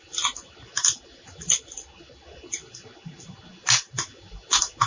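Irregular clicks and scrapes of two 3D-printed plastic tubes being screwed together on their printed threads, the tight thread catching as it turns; the loudest snaps come about four seconds in.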